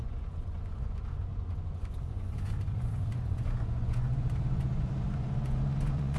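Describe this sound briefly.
Car engine pulling through the gears while driving: its pitch climbs as it accelerates and drops back at each gear change, several times over.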